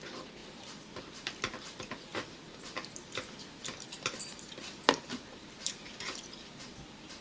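Eating at a table: chewing and mouth sounds with scattered small clicks of cutlery against dishes, the loudest a sharp click about five seconds in.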